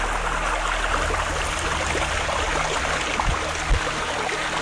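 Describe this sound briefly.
Shallow river water rushing and splashing steadily.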